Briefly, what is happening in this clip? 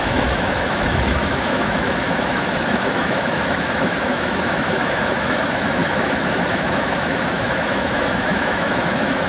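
Cross River rapids rushing steadily over and between bedrock ledges.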